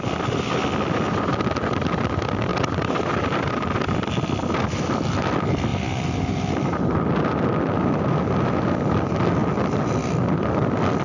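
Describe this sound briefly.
Motorbike engines running while riding along a road, with wind rushing on the microphone.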